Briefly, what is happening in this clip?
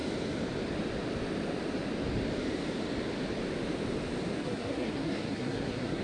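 Rushing river water: a steady, unbroken rush of fast-flowing current.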